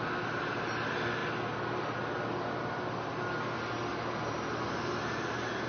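Boat engine running steadily: a low engine drone with a faint higher whine over it.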